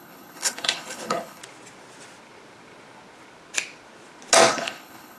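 Hands handling crochet work and a tapestry needle: a few soft clicks and taps, the loudest a knock about four and a half seconds in.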